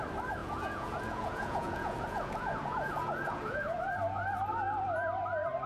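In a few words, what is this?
siren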